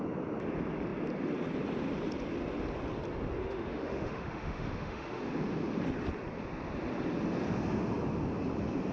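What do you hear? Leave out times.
Ocean surf washing in close by, its rush swelling and easing, with wind on the microphone.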